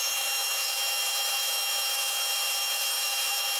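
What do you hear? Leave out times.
A lathe running steadily while a sine-plate roll is hand-lapped on it: an even hiss with several steady high whining tones and no low end.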